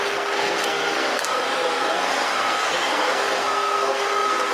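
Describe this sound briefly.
Loud, steady machinery noise of a yacht's engine room: an even rush with a constant low hum and a higher whine, unchanging throughout.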